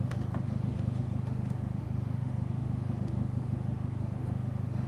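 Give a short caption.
A pickup's engine idling steadily, with a few sharp metallic clinks and rattles of the dog box latch and chain as a hound is collared.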